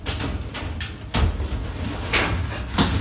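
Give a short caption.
Clothes rustling and things being handled at a metal locker, with scattered clicks and knocks throughout.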